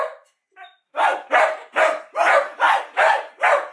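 A dog barking: one bark, a short pause, then a steady run of loud barks at about three a second.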